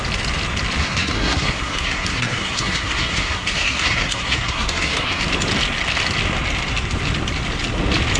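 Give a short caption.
Wind buffeting the microphone of a camera moving along a concrete path, a steady low rumble mixed with the hiss of wheels rolling over the concrete and a few faint clicks.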